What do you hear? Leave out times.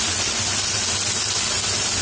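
Chopped onions frying in hot mustard oil in a kadai: a steady, even sizzle with faint crackles.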